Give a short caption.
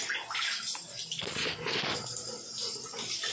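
Water from a handheld shower hose splashing over a dog's wet coat and onto a tiled floor, coming and going irregularly.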